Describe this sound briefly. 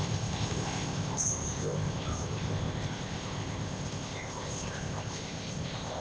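Street crowd: many indistinct voices chattering over a steady low hum.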